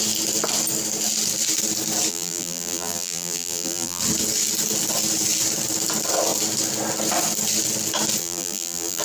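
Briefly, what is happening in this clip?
Rice frying in a nonstick kadhai with a steady sizzle, while a wooden spatula stirs it, scraping and tapping against the pan now and then.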